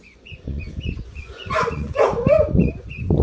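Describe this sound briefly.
Rustling and thumping handling noise as the duckling is carried in the hand.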